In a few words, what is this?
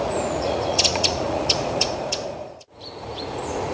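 wren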